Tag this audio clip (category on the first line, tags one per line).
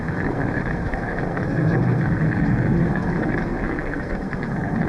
Soundscapes > Nature
data-to-sound
Dendrophone
field-recording
modified-soundscape
nature
phenological-recording
sound-installation
soundscape
weather-data